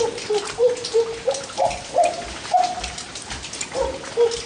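Water dripping: short, irregular plinks of drops falling into water, at a few different pitches, several a second.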